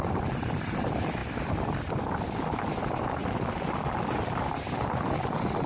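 Wind buffeting the microphone: a steady, fairly loud rumble.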